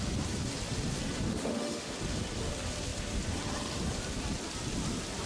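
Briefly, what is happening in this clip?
Outdoor ambience dominated by an irregular low rumble with a steady hiss over it, typical of wind buffeting the camera microphone.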